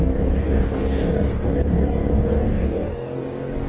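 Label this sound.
motorcycle engine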